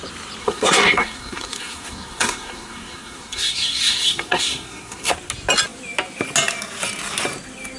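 Scattered knocks and clinks of cooking utensils being handled, the loudest about a second in, with a brief rustle around the middle.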